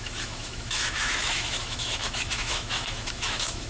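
Paper and cardstock rubbing and rustling faintly as hands slide a photo mat and turn the pages of a handmade scrapbook mini album.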